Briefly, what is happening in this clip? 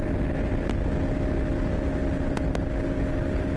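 Bajaj Pulsar NS200's 199.5 cc single-cylinder, liquid-cooled engine running hard and steady in a high gear at around 120 km/h, heard from on the bike with wind rushing over the microphone.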